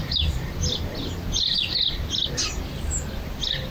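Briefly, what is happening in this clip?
Many small birds chirping continuously, their short high calls overlapping, over a low steady rumble.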